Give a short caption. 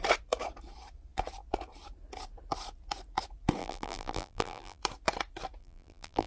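Close-miked eating sounds.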